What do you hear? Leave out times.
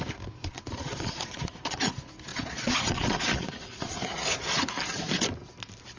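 A Panini Prizm basketball blaster box, a cardboard retail box of trading-card packs, being torn open by hand and handled.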